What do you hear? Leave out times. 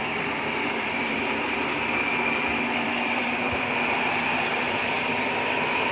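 ILIFE A4S robot vacuum cleaner running on a hard wood floor: a steady whir of its motor and suction with a high hiss.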